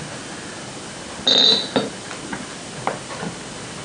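A short clatter with a brief ring about one and a half seconds in, then a few faint ticks: frozen sloes and a metal box grater being handled.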